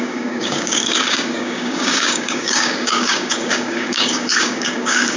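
A person crunching and chewing a potato chip close to the microphone: a quick, irregular run of crisp crackles, starting about half a second in, over a steady low hum.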